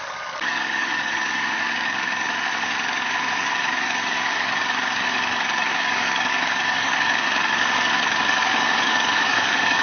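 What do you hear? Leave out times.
Walk-behind tractor's engine running steadily under load as it pulls a potato digger through the soil.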